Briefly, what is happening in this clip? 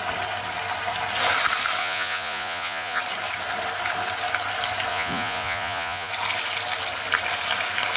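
Potato-and-paneer boats deep-frying in hot oil in a wok: a steady sizzle with scattered small pops and crackles.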